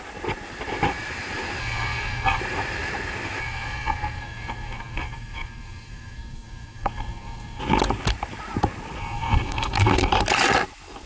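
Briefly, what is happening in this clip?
Wind rushing over an action camera's microphone during a tandem paraglider landing.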